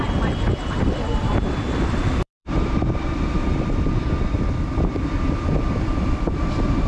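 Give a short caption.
Steady low rumble of wind and road noise from riding in an open-sided electric battery cart.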